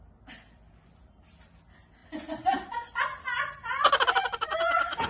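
A woman laughing, starting about two seconds in and growing louder and faster in the last second and a half.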